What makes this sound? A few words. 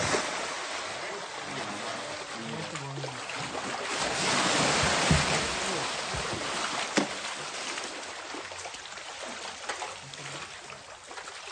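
crocodile splash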